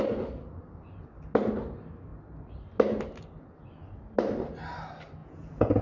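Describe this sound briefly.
A 10 lb Bahco sledgehammer striking a small timber-framed test wall sheathed in screwed plasterboard.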